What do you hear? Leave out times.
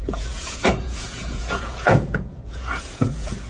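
A stack of paper being slid across the steel table of a paper guillotine cutter and knocked into position: scattered sharp knocks and short papery rustles, over a low steady hum.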